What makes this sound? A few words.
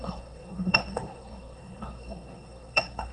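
clicking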